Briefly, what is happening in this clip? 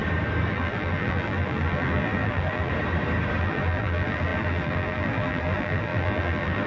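Tugboat's diesel engine running steadily under load while towing a barge: a deep, rapid throb with a faint steady whine above it.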